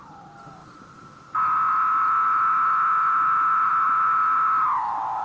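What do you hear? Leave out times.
Male periodical (17-year) cicada singing with its tymbals: a steady buzzing tone.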